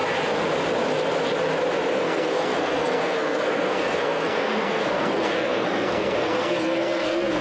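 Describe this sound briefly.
A field of dirt late model race cars running laps under racing speed, their V8 engines loud and continuous, the combined engine note rising and falling as the cars circle the track.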